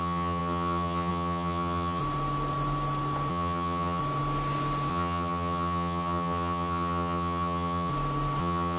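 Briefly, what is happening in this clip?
Steady electrical hum with a thin, steady high tone over it and no other sound.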